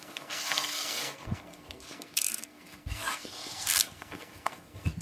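Blue airtightness tape being pulled off its roll: one long rip about half a second in, then three short quick rips, with rustling and a few low knocks from handling.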